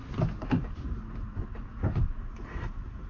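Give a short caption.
Fold-down overhead bunk in a Lance 1172 truck camper being pulled down by hand: irregular light knocks, clicks and rubbing as the bunk frame moves and settles.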